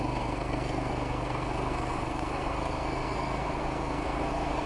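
Royal Enfield Himalayan's single-cylinder engine running steadily as the motorcycle cruises at an even speed along a gravel track, with no change in pitch or level.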